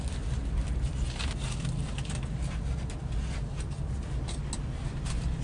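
Scattered faint clicks and light crackling as wavy-leafed soap plant bulbs are pushed onto a bed of hot coals with a stick, over a low steady hum.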